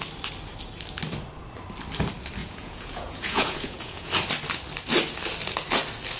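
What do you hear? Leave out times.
Brown packing tape and cardboard being torn and peeled off a shipping box by hand, with irregular crinkling, crackling and ripping. A few sharper knocks stand out.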